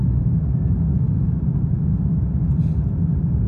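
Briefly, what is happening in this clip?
Steady low rumble inside an Airbus A330's cabin on approach with flaps extended: engine and airflow noise. A few faint ticks scattered through it.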